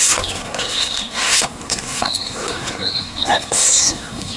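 Pokémon trading cards being handled, giving a scatter of sharp clicks and taps with a brief rustle. A bird chirps faintly in the background around the middle.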